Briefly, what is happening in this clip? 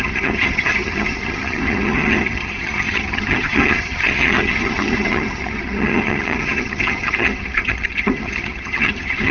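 Water rushing and splashing along the hull of a small Spiral sailing dinghy sailing fast through chop, with a steady wind rumble on the microphone and irregular slaps of spray.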